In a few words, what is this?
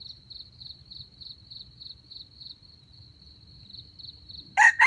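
rooster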